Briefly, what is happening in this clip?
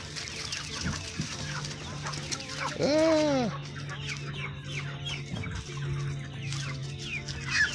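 Chickens clucking and chirping softly.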